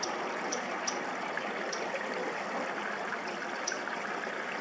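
Steady rushing of running water, with a few short, high chirps heard faintly over it.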